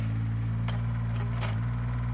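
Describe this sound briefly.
JCB 8018 mini excavator's diesel engine running steadily while the bucket works loose gravel. A few short, sharp knocks and scrapes of the bucket in the gravel stand out now and then.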